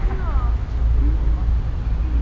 Stallschreiberstraße, Berlin Kreuzberg - building block, inner yard ambience
Stallschreiberstraße, Berlin Kreuzberg, yard between houses, some youngsters hanging around at the playground, cold autumn Sunday afternoon, 2nd pandemic lockdown in town
(Sony PCM D50, DPA4060)